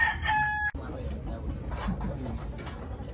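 A rooster crowing. The crow is cut off suddenly about half a second in, and only quieter background sound follows.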